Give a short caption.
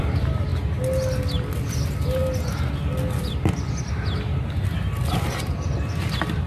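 Small birds chirping faintly, short high calls scattered throughout, over a low steady rumble.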